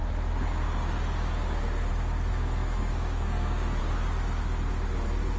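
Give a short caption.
Volvo G710B motor grader's diesel engine running steadily while the blade scrapes along the gravel bed.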